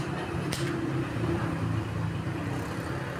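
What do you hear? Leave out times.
Steady hum of a motor vehicle engine running, amid street traffic.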